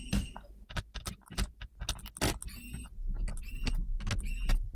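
A small electric precision screwdriver whirs briefly as it finishes backing out a heatsink screw. Then comes a run of light, irregular clicks and taps as the tool and loose screws are handled against the laptop's metal frame and heat pipe.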